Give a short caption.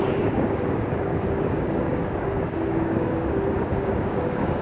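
Road noise from a vehicle driving along a road: steady engine and tyre noise with a low hum.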